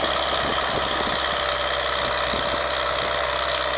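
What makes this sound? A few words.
tractor engine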